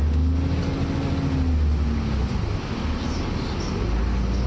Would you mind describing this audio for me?
Sound effects > Vehicles
I recorded the engine and transmission sounds when riding the Mississauga Transit/MiWay buses. This is a recording of a 2005 New Flyer D40LF transit bus, equipped with a Cummins ISL I6 diesel engine and Voith D864.3E 4-speed automatic transmission. This bus was retired from service in 2023.